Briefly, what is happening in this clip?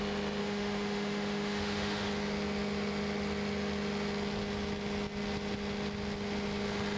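Ultralight aircraft's engine and propeller running steadily at cruise power in flight, one even pitch throughout with a wide rushing noise over it.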